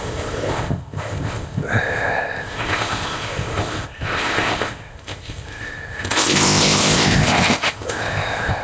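Tent fabric rustling as hands press and smooth a glued-on stove jack against the tent wall. Near the end comes a louder rustle of about a second and a half as the stove jack's fabric rain flap is lifted and handled.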